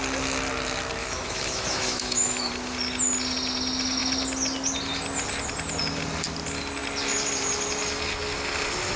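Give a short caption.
Motor of a radio-controlled model Cessna 177 Cardinal droning steadily in flight.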